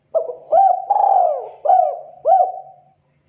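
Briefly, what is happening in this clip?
Spotted dove (tekukur) cooing.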